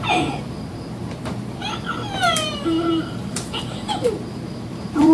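A house cat meowing in several short falling calls, the longest about two seconds in, with light clicks of trading cards being handled.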